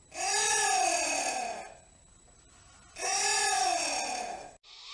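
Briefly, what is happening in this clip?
Anteater calls.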